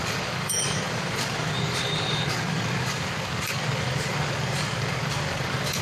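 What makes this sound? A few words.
wall socket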